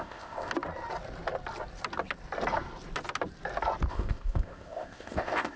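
Fishing net being hauled by hand over the side of a small wooden outrigger boat: water splashing and dripping off the net, with repeated knocks against the wooden hull and a few louder thumps about three and a half seconds in.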